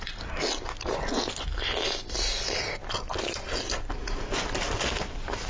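Close-miked eating: a person biting and chewing food, with a steady run of wet mouth clicks and crunches.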